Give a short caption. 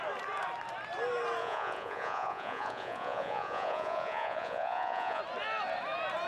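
Trackside spectators shouting and cheering at distance runners as the pack goes by, many voices overlapping and yelling at once.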